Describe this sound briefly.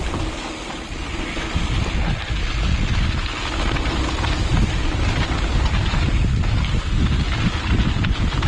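Wind rushing over the microphone on a fast mountain-bike descent, with tyre and trail noise underneath.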